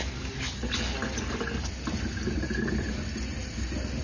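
Water running from a gooseneck faucet into a steel sink, with a few light clicks in the first second.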